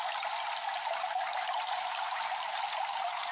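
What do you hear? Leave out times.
Running water trickling and splashing steadily, a bright, even sound with no low rumble.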